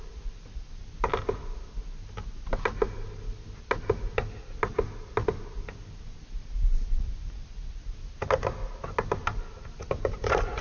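Irregular clicks and taps from a vocal harmony pedal's buttons and controls being pressed and turned as its settings are re-entered. They come a few at a time with gaps, grow busier near the end, and sit over a faint low hum.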